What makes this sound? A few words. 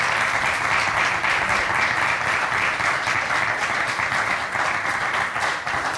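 audience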